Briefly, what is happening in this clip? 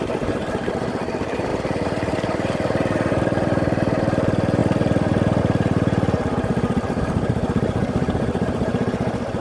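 Motorcycle engine running on a ride.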